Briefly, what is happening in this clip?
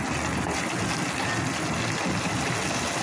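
Thick masala paste sizzling as it fries in an aluminium pressure cooker while a wooden spatula stirs it.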